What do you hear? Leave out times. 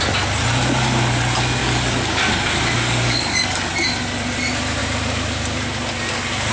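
Rock crawler buggy's engine working at low speed under load, its revs rising and falling with the throttle as it crawls over rocks and up a ledge.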